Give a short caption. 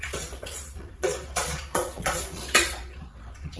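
Noodle soup being eaten from stainless steel bowls.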